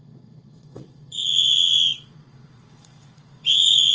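A whistle blown in two long, steady blasts, the first about one and a half seconds in and the second near the end. A light tap comes just before the first blast.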